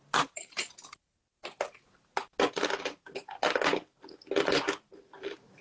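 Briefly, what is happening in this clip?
Dry edible clay being bitten and crunched between the teeth close to the microphone.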